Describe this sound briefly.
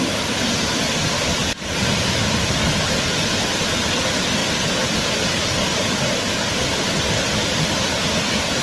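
Wide waterfall pouring over a rock ledge into a pool: a steady, even rush of falling water.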